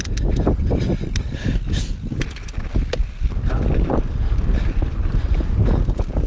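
Mountain bike riding down a rocky dirt trail: wind rumbling on the camera microphone, with scattered sharp clicks and knocks from the bike and its tyres over rock.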